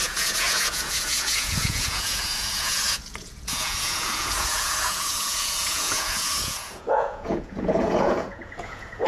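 A garden hose spray gun jets water steadily into the opened plastic housing of a garden shredder, washing out its cutting chamber, with a brief pause about two and a half seconds in. The spray stops about six and a half seconds in, followed by a few knocks and scrapes as the plastic shredder is handled.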